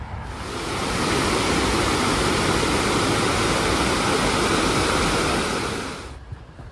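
Waterfall cascading over rock slabs: a steady rush of water that fades in about half a second in and fades out near the end.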